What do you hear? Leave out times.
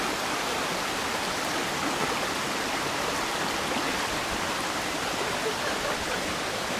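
Rushing water of a rocky mountain stream pouring over boulders and small cascades: a steady, even rush.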